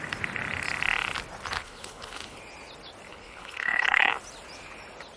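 Two buzzy calls of a rutting chamois buck, a fainter one about half a second in and a louder, shorter one about three and a half seconds in, with a few faint clicks between them.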